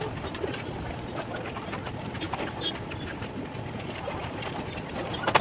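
Pigeons cooing, with light taps and scrapes of masons' trowels on brick and mortar and a sharp knock at the very end.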